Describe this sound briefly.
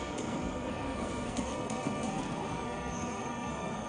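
Traversing thermal transfer overprinter on a packaging line running: steady machine noise with a few steady whining tones and frequent short clicks as the print carriage moves and prints.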